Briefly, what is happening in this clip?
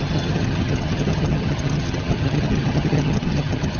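The 1997 Audi's engine running as the car rolls slowly.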